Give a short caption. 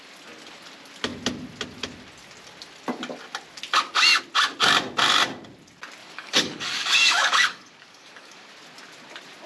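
Cordless drill-driver driving screws into wooden framing in bursts.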